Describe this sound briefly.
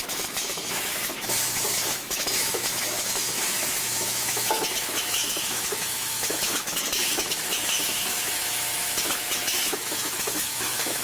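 Automated assembly machine running.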